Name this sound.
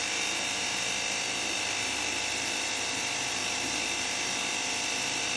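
pressure washer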